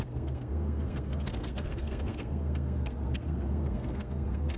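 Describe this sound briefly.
Diesel engine of a CAT 304 mini excavator running steadily while the machine moves and levels dirt, with a constant low hum and many short clicks and rattles over it.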